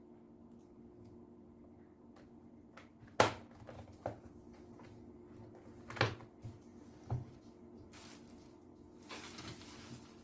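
Hard plastic clicks and knocks as a vacuum cleaner's housing is handled and fitted back together, the sharpest about three and a half seconds in, then a short rustle near the end.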